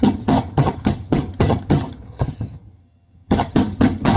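A metal spoon stabbed repeatedly into a taped cardboard box to break it open: sharp jabs at about four a second. They pause for about a second past the middle, then start again in a fast run.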